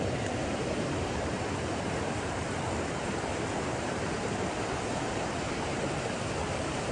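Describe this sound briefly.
Rocky mountain stream rushing over small cascades between boulders: a steady, close rush of whitewater.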